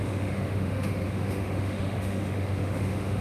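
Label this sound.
background hum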